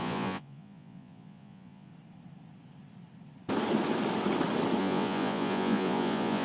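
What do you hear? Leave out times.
Mountain stream and waterfall rushing over rocks, a steady loud wash of water.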